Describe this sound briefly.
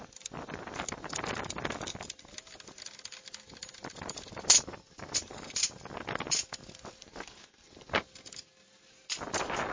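Metal hand tools and parts clinking and rattling in irregular bursts, with short pauses between them.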